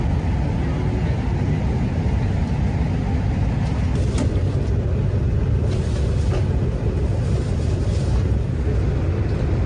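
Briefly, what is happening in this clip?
E6 series Shinkansen heard from inside the passenger cabin while running: a steady low rumble, with an occasional faint click.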